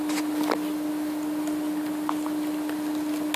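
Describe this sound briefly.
Scattered key presses and button clicks on an ASUS Eee PC 900 netbook's keyboard and touchpad, a few at a time with pauses between, as a Wi-Fi password is typed in and confirmed. A steady low hum runs underneath.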